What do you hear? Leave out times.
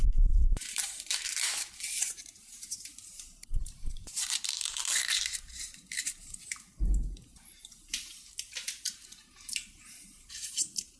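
Irregular tearing and crinkling of takeaway food packaging, with three dull low thumps.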